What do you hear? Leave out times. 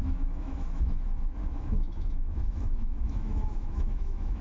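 Solaris Urbino 18 IV electric articulated bus under way, heard from inside the cabin.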